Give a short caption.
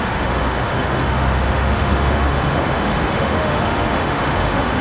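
Steady freeway traffic: tyre hiss and engine noise from cars and heavy trucks passing on a multi-lane highway.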